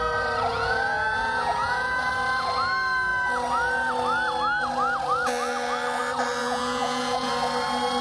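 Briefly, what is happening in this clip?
Several fire-apparatus sirens sounding at once as the trucks pass.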